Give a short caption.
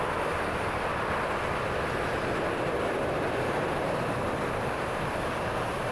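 Distant jet roar from a Boeing 737 moving along the runway.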